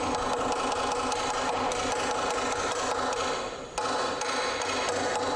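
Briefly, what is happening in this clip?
A steel trowel scraping and knocking as it works cement paste from a plastic tray into a Vicat mould.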